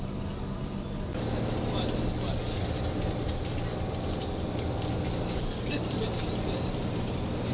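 Van engine and tyre noise heard from inside the cab while driving on a snow-covered road: a steady low hum that grows a little louder about a second in.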